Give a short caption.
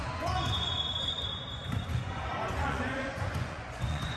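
A basketball bouncing on a hardwood gym floor in a reverberant hall, over the background chatter of players and spectators. A few brief high-pitched squeaks come through.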